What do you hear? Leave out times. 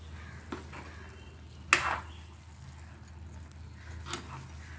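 Metal spatula stirring and scraping through thick moong and potato usal in a kadhai.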